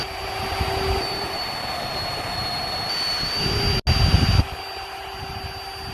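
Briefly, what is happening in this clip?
Power tools running.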